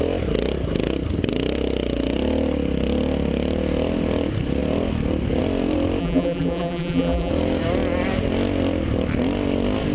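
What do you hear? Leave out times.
Honda XR500's single-cylinder four-stroke engine running hard, its pitch rising and falling with throttle and gear changes, under a continuous rush of wind and rumble on a helmet-mounted camera.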